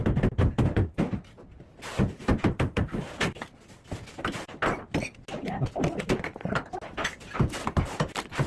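Manual bathroom demolition: irregular knocks, thuds and clatter of ceramic wall tiles being broken loose and falling, with a brief lull about one and a half seconds in.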